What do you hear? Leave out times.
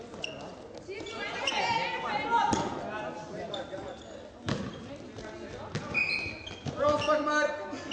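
Indoor korfball play in a sports hall: thuds of the ball and players' footfalls on the court, with indistinct shouting voices, all echoing in the hall.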